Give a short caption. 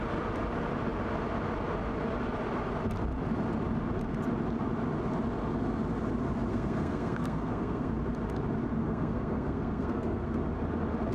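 Steady road noise inside a moving car's cabin: engine and tyre rumble while cruising at an even speed.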